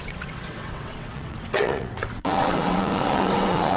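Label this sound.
juice extractor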